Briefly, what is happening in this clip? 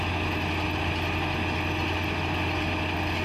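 John Deere 6830 Premium tractor's six-cylinder diesel running steadily while working a Krone Comprime round baler picking up and baling straw.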